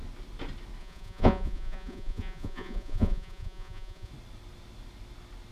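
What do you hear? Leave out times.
Scattered knocks and clunks of a helmet holder and a motorcycle helmet being handled and held against an enclosed trailer's wall.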